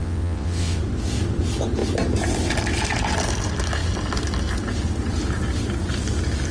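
Light, scattered clinks and taps of eating utensils against tableware, over a steady low hum.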